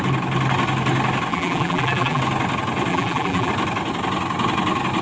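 Farm tractor's diesel engine running steadily at a low, even speed, hooked by a flat belt to a threshing machine.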